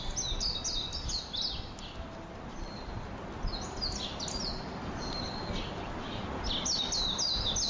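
A songbird singing fast runs of repeated high, falling chirps, about four a second, in bursts of a second or two, over steady outdoor background noise.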